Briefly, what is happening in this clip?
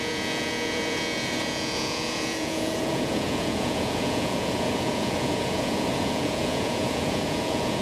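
Thickness planer with a Tersa-knife cutterhead running steadily.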